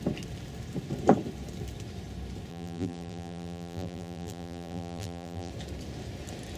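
A small wood fire of split kindling crackling in a metal fire bowl, with scattered sharp pops, the loudest about a second in. Light rain patters steadily around it.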